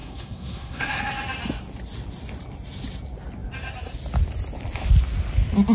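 Goats bleating: a high, thin bleat about a second in, then a shorter, louder, lower bleat near six seconds, with a few low thumps just before it.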